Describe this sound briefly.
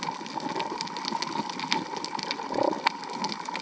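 Underwater reef ambience picked up by the camera.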